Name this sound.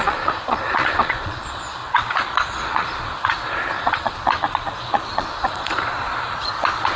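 chicken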